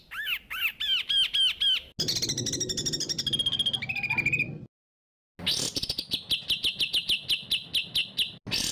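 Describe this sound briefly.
Songbirds singing dense, harsh, rapid-fire phrases.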